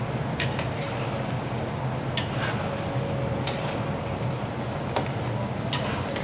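Metal spatula clinking and scraping against a black karahi as mutton is stirred in bubbling oil and gravy, with irregular sharp clinks over a steady sizzling hiss.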